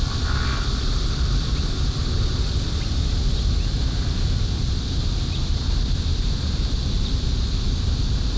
Xinzhou 2nd St., Xinwu Dist. - Birds and Cicada Sound
Next to the baseball field, Cicada cry, birds sound, traffic sound
Xinwu District, Taoyuan City, Taiwan, 26 July 2017